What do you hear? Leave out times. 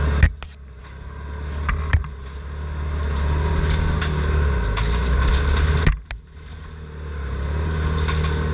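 Skid steer loader's engine running steadily under work, heard from inside the cab.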